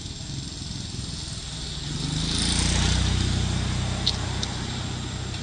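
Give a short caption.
A motor vehicle driving past.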